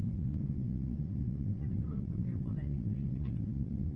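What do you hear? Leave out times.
Steady low rumble inside the cabin of a Boeing 747-8 on its descent, engine and airflow noise heard from a window seat beside the wing and its GEnx engine.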